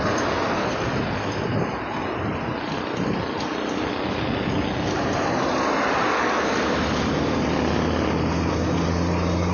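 Heavy road traffic of trucks and trailers heard at close range, a steady rushing noise. About two-thirds of the way in, a truck engine's low steady hum comes in and holds.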